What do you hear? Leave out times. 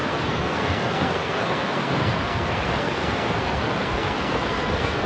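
Rushing river water: a steady, even roar of water over stones.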